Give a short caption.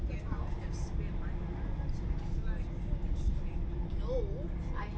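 Steady low rumble inside a high-speed commuter train's carriage as it runs along the line, with faint voices of passengers now and then.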